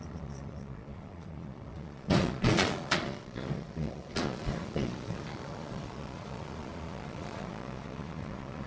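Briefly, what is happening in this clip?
Steady road and engine noise inside a car's cabin as it drives over the floating bridge deck.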